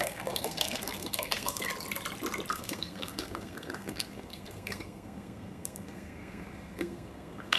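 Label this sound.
water pouring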